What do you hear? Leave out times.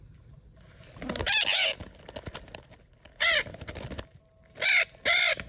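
Parrots squawking: about five loud, harsh calls in a loose series.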